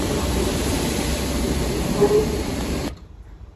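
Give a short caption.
Merseyrail Class 507 electric train (unit 507018) pulling out of an underground station platform. Its running gear makes a steady rumble with a low hum that grows louder as the train passes close by.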